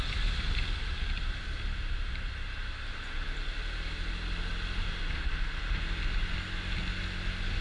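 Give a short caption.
Honda Dio scooter's engine running while riding in traffic, its pitch rising and falling a few times with the throttle, under steady wind noise on the microphone.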